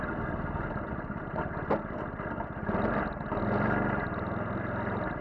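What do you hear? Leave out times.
Off-road buggy's engine running under way, heard from on board.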